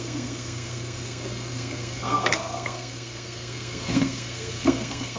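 Shrimp simmering in a buttery pineapple-juice sauce in a frying pan, with a steady sizzle. A wooden spatula stirs, then gives a few short knocks and clatters about halfway through and near the end.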